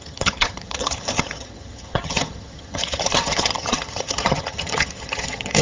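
Diagnostic-paperwork envelope being peeled off a dishwasher's metal access panel, its adhesive letting go: faint crackling and tearing in short scattered bursts of sound, with small clicks.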